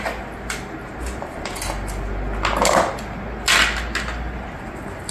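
Small clicks and clatters of foil wet cat-food trays being peeled open and handled, with a louder clatter about three seconds in and a sharp click just after.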